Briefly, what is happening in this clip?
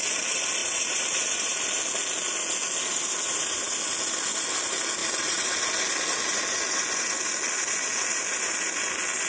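Robotic MIG welding arc from a six-axis welding robot's torch, hissing steadily as it lays a weld in a steel grid frame.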